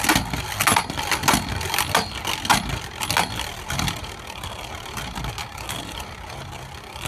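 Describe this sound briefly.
Beyblade spinning tops whirring and scraping on a plastic stadium floor.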